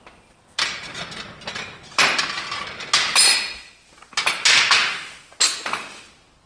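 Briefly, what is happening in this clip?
Iron dumbbells clanking against each other and the metal rack as they are put down and handled.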